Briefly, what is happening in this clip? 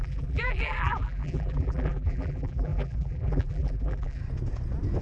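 Wind buffeting a helmet-mounted camera's microphone at the gallop, over the quick beat of the horse's hooves on turf.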